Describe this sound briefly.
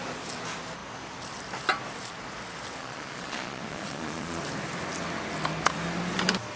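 Busy street-market ambience.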